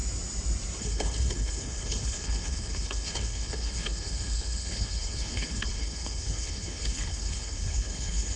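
Steady high-pitched insect drone, with a low wind rumble on the microphone and a few faint clicks, the sharpest about five and a half seconds in.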